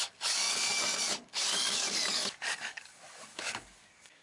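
A 14.4 V cordless drill-driver runs in bursts, its whine rising each time the motor spins up, as it fixes a metal pipe sleeve to a timber wall. There are three long bursts, then two short ones around three seconds in.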